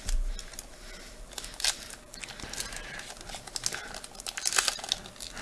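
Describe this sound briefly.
Wrapper of a Topps Gypsy Queen box-topper trading card pack being torn and peeled open by hand. It makes faint crinkling and tearing.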